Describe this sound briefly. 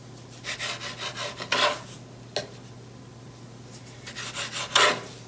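A knife cutting through bread dough and scraping along a floured wooden cutting board, in four short strokes that each end in a sharp tap on the board. A low steady hum underneath.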